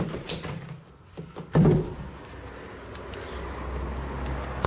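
Handling noises at a hotel window: light clicks and rustles, then a dull thump about two seconds in. After that a steady low outdoor rumble comes in and slowly grows, with one sharp click near the end.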